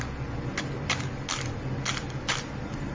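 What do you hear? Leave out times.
Matchbox being handled and a match struck against it.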